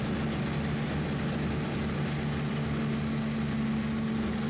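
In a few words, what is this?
combine harvester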